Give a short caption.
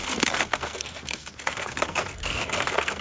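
Frozen lake ice cracking: a run of sharp cracks and crackles.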